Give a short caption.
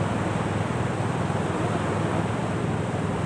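Steady rush of wind and waves at the shore, an even noise with no single event standing out.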